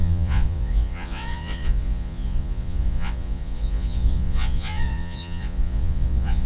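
Short, high-pitched animal yelps in two quick clusters, some stepping up and down in pitch, over a steady low rumble.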